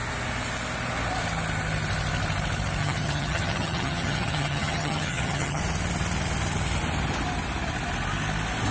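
Diesel engines of a Mahindra 265 DI and an Escort 335 tractor running under load as they try to pull a stuck trolley loaded with sugarcane. The engine note is steady, then rises as the engine is revved up about eight and a half seconds in.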